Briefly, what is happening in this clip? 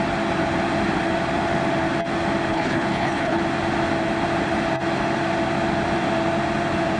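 Challenger MT765D tracked tractor working under load, pulling a Farmtec rotary plough through the soil: a steady engine and drivetrain drone with a constant whine that holds unchanged.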